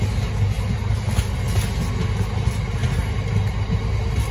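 Freight train of empty container flat wagons rolling past close by: a steady rumble of steel wheels on the rails, with occasional faint clicks.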